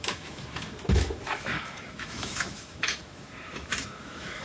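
A plastic tab punch set down on a craft cutting mat with a single thump about a second in, followed by light clicks and rustling of cardstock being handled.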